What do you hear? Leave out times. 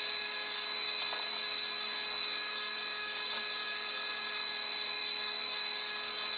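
Milling machine with a twist drill cutting into the threaded end of a grade 8 steel bolt: a hissing cutting noise comes and goes in several stretches as the bit is fed in and eased off, over the steady whine of the running spindle.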